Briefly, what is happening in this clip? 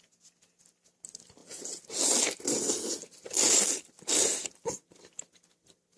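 Close-up eating sounds: chopsticks clicking against a bowl, and crunching and chewing of fried pastry.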